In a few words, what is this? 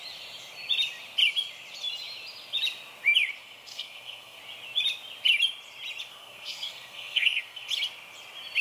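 turkey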